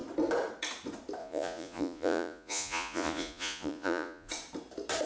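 Cup-game rhythm: hands clapping and a plastic cup being tapped, lifted and knocked down on the floor in a quick, even pattern.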